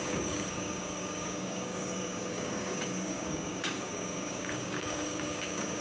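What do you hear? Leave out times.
Twin-shaft shredder running steadily with a constant motor hum while its blades grind up small toy balls, giving scattered short cracks and snaps.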